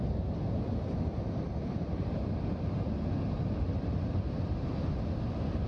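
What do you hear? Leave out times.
Ocean surf breaking and washing in, a steady loud rush, with wind buffeting the microphone.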